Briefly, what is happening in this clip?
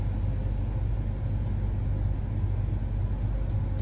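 Steady low rumble of a moving train heard from the driver's cab.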